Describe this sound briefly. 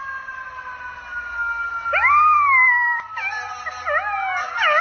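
Golden retriever puppy howling with its head raised.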